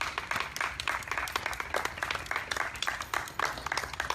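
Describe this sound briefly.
Audience applauding.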